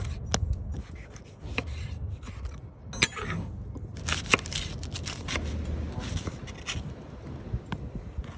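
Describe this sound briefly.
A run of food-prep sounds: scraping on a metal grill grate, a knife chopping on a wooden cutting board, and a utensil clinking in a glass jar, heard as many irregular sharp knocks and taps.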